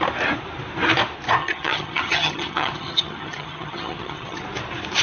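Irregular knocks and clicks of food preparation at a kitchen counter, things being handled and set down around a plastic cutting board, with a louder pair of knocks near the end over a faint steady hum.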